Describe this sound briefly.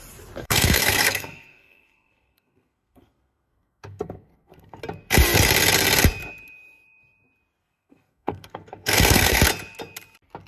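Pneumatic wrench run in four short bursts, tightening the bolts of a driveshaft flange, with near silence between the bursts.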